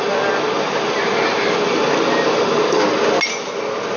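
A bat striking a pitched ball once, a sharp ringing crack about three and a half seconds in, just after a fainter knock.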